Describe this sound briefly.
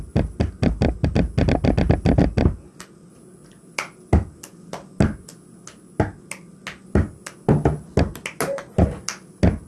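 Syrup squirted from plastic squeeze bottles onto ice cream.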